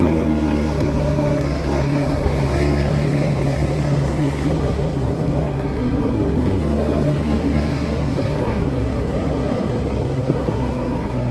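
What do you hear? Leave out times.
A motor-vehicle engine running steadily at an even speed, starting after a short crackle and a cut.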